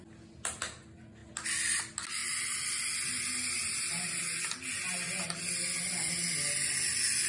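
Remote-control toy spider's motor and gears whirring steadily as it walks, starting about one and a half seconds in after two sharp clicks.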